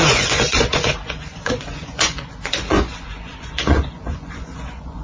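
Immersion blender motor winding down, its pitch falling away in the first half second, followed by a few sharp clicks and knocks as the blender is set down and the plastic jug handled.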